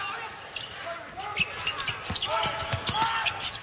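Basketball being dribbled on a hardwood court, several bounces during play, with voices in the arena.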